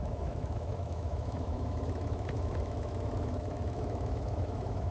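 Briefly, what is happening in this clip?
Motorcycle engines running steadily at highway cruising speed, heard from a moving motorcycle with wind and road rush on the microphone.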